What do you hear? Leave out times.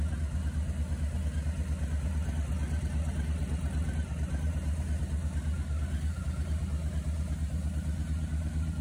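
Harley-Davidson Low Rider S's Milwaukee-Eight 114 V-twin running at a steady idle, a low, even pulsing note that holds without revving.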